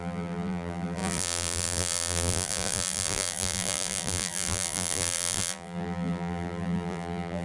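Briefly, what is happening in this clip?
Arc welding on a car's exhaust under the car, the arc crackling in two runs.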